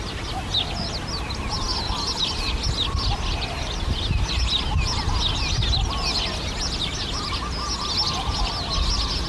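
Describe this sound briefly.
Hens clucking softly as they forage, over many wild birds chirping and singing.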